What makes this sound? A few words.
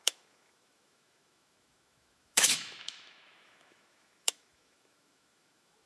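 rifle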